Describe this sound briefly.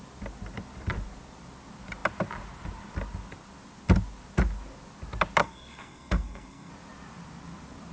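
Irregular clicks and taps of a computer keyboard and mouse during code editing.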